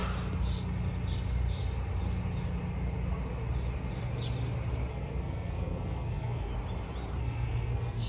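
Birds chirping, short high downward chirps about once every second or less, over a steady low hum.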